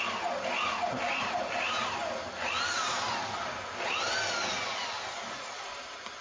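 Electric drill motor whining up and down in pitch as the trigger is pulsed in four short bursts, then run twice for longer spells, working at a stubborn screw.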